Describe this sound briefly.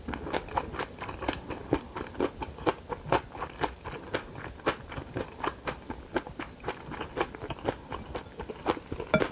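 Close-up chewing of a mouthful of bibimbap with seasoned bean sprouts and julienned raw radish, a steady run of small wet crunches and bites.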